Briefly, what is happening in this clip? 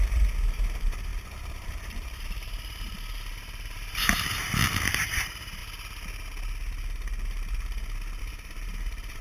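Off-road vehicle engine running while travelling a rough dirt trail, under heavy wind rumble on the microphone.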